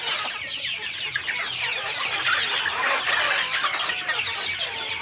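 Large flock of chickens, hens, roosters and young birds, clucking all at once in a dense, continuous chorus, a little louder about halfway through.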